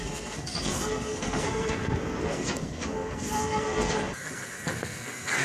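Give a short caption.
A steam train running: rattling and clatter inside a vintage carriage with a steady tone. After a sudden change, the steam locomotive's steady hiss follows, with several high wavering squeals over it.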